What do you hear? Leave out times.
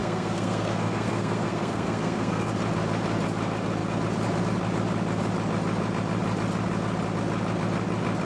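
Band sawmill running with a steady, unchanging engine-like drone.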